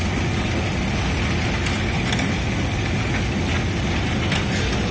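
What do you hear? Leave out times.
Long metro escalator running with a steady, unchanging low rumble from its moving steps and drive, with a faint high whine above it.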